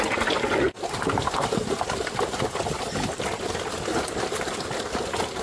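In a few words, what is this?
water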